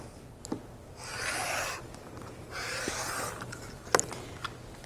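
A rotary cutter rolling along an acrylic ruler through folded layers of fabric on a cutting mat, trimming the edge straight: two cutting strokes of about a second each, with a few light clicks of the ruler and cutter.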